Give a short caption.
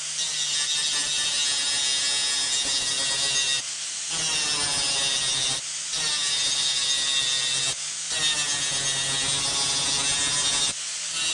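A Makita angle grinder with a cutting disc cuts into the steel of an axe head. It gives a high whine whose pitch sags and recovers as the disc bites and eases off. The sound is broken by several short pauses.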